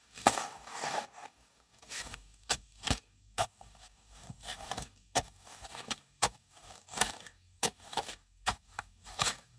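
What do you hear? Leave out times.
Shovel and hoe digging into dry, flaky rock and earth: irregular scrapes and chopping strikes, with loose soil and stone chips being shifted and falling.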